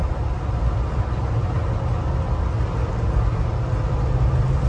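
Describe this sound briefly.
A Chevrolet 350 cubic-inch V8 with dual exhaust runs under way, heard from inside the closed cab of a 1969 C10 pickup as a steady low hum.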